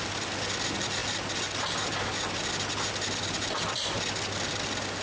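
Felt-tip marker strokes on drawing paper pinned to an easel: faint scratchy rubbing of the tip, with two brief louder strokes about two and four seconds in.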